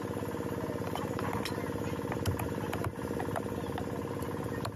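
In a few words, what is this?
knife chopping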